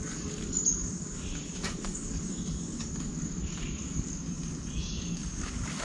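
Insects trilling with one steady high-pitched tone, over a low rumble.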